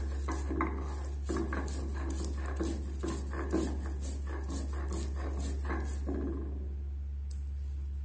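Stone roller rubbed back and forth over a flat grinding stone (sil-batta), grinding green chillies, mint and raw mango into chutney paste: gritty scraping strokes about two a second that stop about six and a half seconds in, over a steady low hum.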